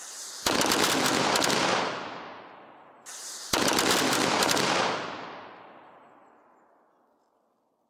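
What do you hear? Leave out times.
Miniature model Katyusha rocket launcher firing its salvo of small rockets: a steady hissing rush.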